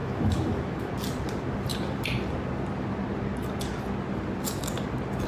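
Crisp green mango being peeled by hand and bitten: scattered sharp snaps and crunches at irregular intervals.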